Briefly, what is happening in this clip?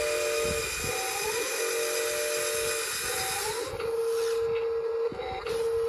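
Electric lift motor and gearing of a HUINA 1583 RC front loader whining as the arms raise a bucket loaded with an 8 lb dumbbell.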